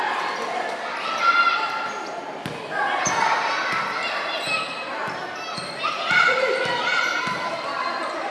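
Basketball being dribbled on an indoor hardwood-style court, a series of separate bounces echoing in a large hall, with voices carrying on over them.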